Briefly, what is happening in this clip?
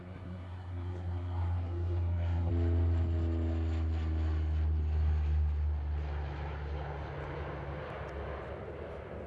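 De Havilland Canada DHC-8-102 Dash 8's twin turboprops at takeoff power: a deep propeller drone with higher engine tones.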